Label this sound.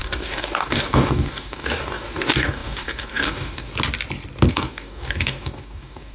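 pencil case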